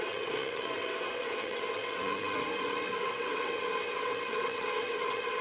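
Bowl-lift stand mixer's motor running steadily at low speed, its dough hook turning and kneading steamed glutinous rice into mochi.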